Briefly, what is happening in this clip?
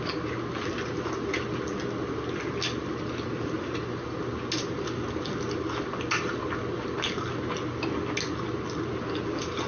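Close-up eating sounds: chewing, mouth smacks and short crisp clicks as fried chicken and corn on the cob are picked apart and eaten. The clicks come at irregular moments over a steady low hum.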